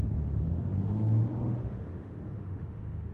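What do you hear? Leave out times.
Outdoor street traffic.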